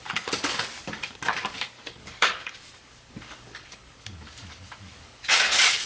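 Scattered clicks, knocks and rustling as a person moves about and handles things close by, with a louder rustle lasting about a second near the end.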